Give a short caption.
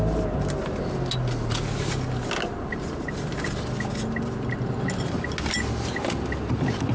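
Car interior noise while driving.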